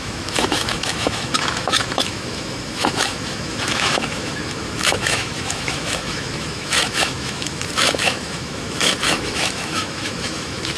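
Large knife chopping fresh leaves on a wooden chopping block: irregular sharp knocks of the blade against the wood, starting about half a second in and coming in short clusters.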